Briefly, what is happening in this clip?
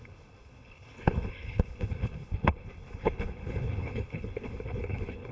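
Water lapping at a kayak on choppy water.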